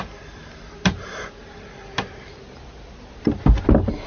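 Heavy 12 V battery being lowered into a wooden battery box: a few light knocks early on, then a cluster of heavier thuds about three and a half seconds in as it is set down and shifted into place.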